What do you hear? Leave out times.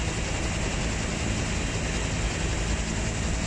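A vehicle's engine running steadily, with a constant low hum under a broad rushing noise, and no sudden events.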